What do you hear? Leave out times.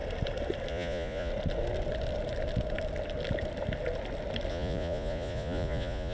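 Underwater ambience picked up by a camera under water on a coral reef: a steady, muffled water noise with scattered faint clicks.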